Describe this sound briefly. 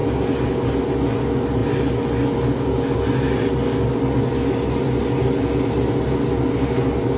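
Airbrush spraying paint in a hobby spray booth: a steady motor hum from the booth's extractor fan and the airbrush compressor, with a fast low pulsing under it and a hiss of air over it.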